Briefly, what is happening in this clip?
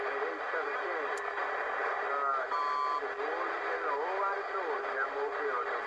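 Incoming transmission on a Cobra 148GTL CB radio through its speaker: a loud, narrow, tinny voice signal that is garbled and buried in heavy static hash, with words that can't be made out.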